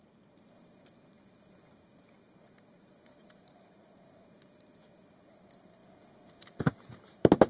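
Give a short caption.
Workshop tool sounds: metal snips cutting thin ductwork sheet metal.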